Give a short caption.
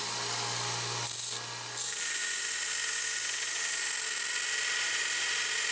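Small bench belt sander running, with a steel blade blank pressed to its belt: a loud, bright grinding hiss while the high-carbon steel is in contact, broken by several short pauses where the blade is lifted off and only the motor's hum is left.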